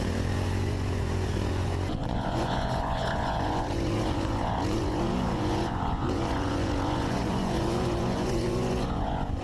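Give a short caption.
Honda CRF 230F dirt bike's single-cylinder four-stroke engine, heard up close from the rider's helmet, revving up and easing off over and over as the throttle is worked along the trail.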